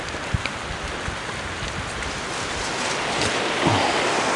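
Steady rush of a mountain creek cascading down a rocky gully, growing louder about three seconds in, with a few soft thuds of footsteps on the slope.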